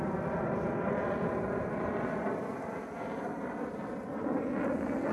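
Jet noise from an F-35A's single afterburning turbofan as the fighter flies its display at a distance: a steady, dense rumble that eases slightly midway and swells again near the end.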